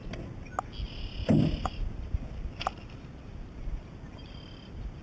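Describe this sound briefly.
Mostly quiet: faint clicks and handling noises as a largemouth bass is unhooked and held up in a small jon boat.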